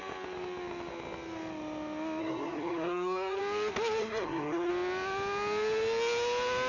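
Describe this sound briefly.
Kawasaki ZXR400 race bike's inline four-cylinder engine howling at high revs through a Pipewerx exhaust can, heard on board.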